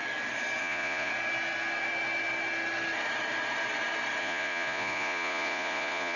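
Revlon blow-dryer brush running steadily: a hiss of blowing air with a steady high whine from its motor.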